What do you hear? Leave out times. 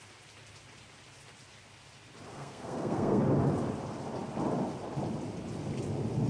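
Steady rain falling on a lawn and trees.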